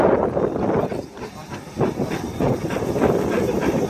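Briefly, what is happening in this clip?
LMS Stanier Black Five 4-6-0 steam locomotive 45305 passing close with its train.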